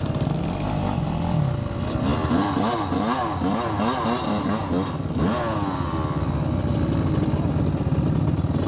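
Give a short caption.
Freshly rebuilt Yamaha YZ125 two-stroke dirt bike engine running under the rider, its pitch rising and falling with the throttle, mixed with other dirt bikes and an ATV revving nearby.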